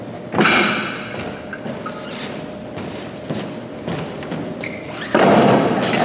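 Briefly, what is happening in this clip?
Dumbbells and other gym equipment being picked up and set down on a hardwood gym floor.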